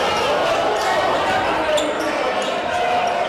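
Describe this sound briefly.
A basketball dribbled on a gym's hardwood court, with the voices of players and crowd over it, in a large echoing gymnasium.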